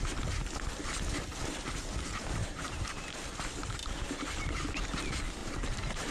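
B'Twin 520 mountain bike riding a wet grassy woodland trail: tyres rolling over soft, bumpy ground with the bike rattling and knocking, many short clicks over a steady low rumble.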